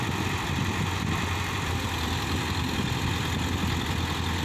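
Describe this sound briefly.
Tracked hydraulic excavator's diesel engine running steadily while the machine digs wet clay.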